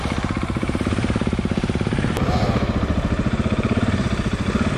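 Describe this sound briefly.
KTM 690's single-cylinder engine running at low revs, a steady fast pulsing of its firing strokes heard close up from the bike itself.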